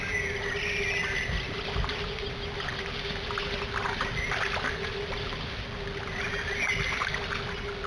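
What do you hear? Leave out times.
Young wild boar wading and rooting in a shallow muddy pool: irregular splashing and sloshing of water, over a steady hum.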